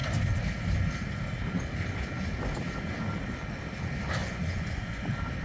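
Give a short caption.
Freight wagons of an intermodal train rolling past.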